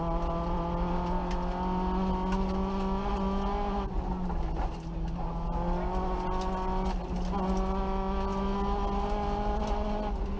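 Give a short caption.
Nissan Micra rally car's engine, heard from inside the cabin, driven hard at high revs through a special stage.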